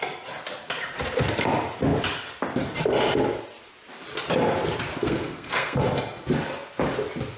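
Wooden sawhorse legs and boards knocking and clattering against each other as they are pulled apart and stacked. There is a string of irregular knocks with a brief lull about three and a half seconds in.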